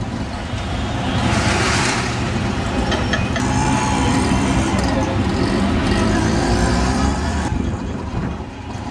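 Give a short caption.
Busy street traffic on a wet road heard from above: a steady wash of engines and tyres.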